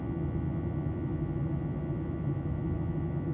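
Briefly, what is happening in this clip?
Steady cabin noise of a Boeing 737-800 in flight, heard from a window seat over the wing: the CFM56-7B turbofan engines' drone and rushing airflow, with a few faint steady whining tones on top.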